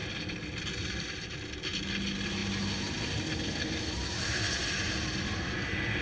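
Loud, steady rushing noise of a theme-park dark ride in motion: ride vehicle and soundtrack effects. A brief low hum comes in about one and a half seconds in.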